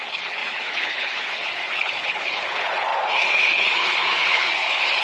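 Water from a garden hose pours into a full bucket and spills over it. About three seconds in, a corded electric fillet knife is switched on and runs with a steady high hum.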